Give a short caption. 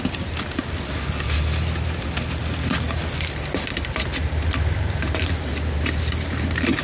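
Knife blade cutting and tapping on thin clear plastic strips and a plastic board: scattered sharp clicks and crinkles, over a low rumble in the background.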